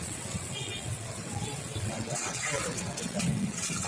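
A steady low engine rumble of a road vehicle running, with a few short clicks and scrapes of a plastic fuel pump holder being handled and set into a metal bowl.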